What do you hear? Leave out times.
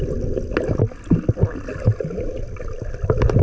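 Muffled underwater sound of water moving around a submerged camera.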